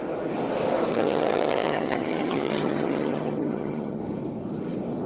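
Jet engine noise from an Alpha Jet flying an aerobatic display, swelling and getting brighter about a second or two in, then easing off as the aircraft draws away.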